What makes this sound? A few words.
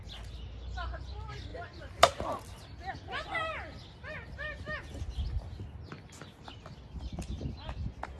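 wiffle ball bat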